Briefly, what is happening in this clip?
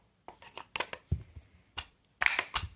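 Plastic cup banging on a wooden pound-a-ball toy, knocking the wooden balls down through its holes to clatter on the wooden ramps inside.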